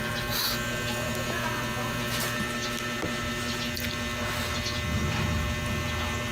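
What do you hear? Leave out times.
Steady low electrical hum, with a few faint clicks scattered through it.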